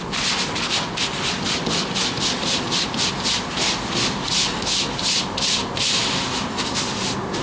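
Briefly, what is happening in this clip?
Hands rubbing and smoothing gathered, pleated sheets of thin baklava phyllo dough flat on a floured stone worktop.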